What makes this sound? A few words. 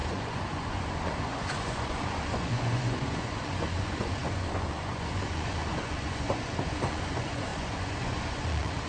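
pressure washer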